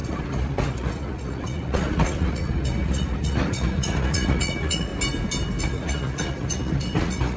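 Vintage electric streetcar running along the track, heard from on board: a steady low rumble of wheels and running gear, with a run of rapid, even clicking through the middle.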